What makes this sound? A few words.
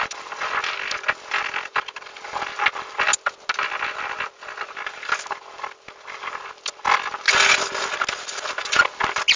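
sandpaper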